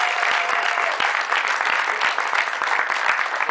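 Children and adults applauding, dense steady hand-clapping, in response to a team being announced in fourth place.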